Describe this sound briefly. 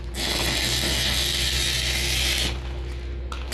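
Stick (arc) welding at the foot of a steel post.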